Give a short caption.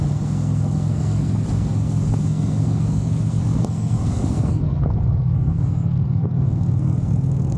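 Harley-Davidson touring motorcycle's V-twin engine running steadily at cruising speed, under a constant rush of wind and wet-road noise.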